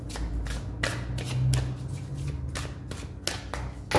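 A deck of tarot cards being shuffled by hand: a run of quick, irregular clicks as the cards strike one another.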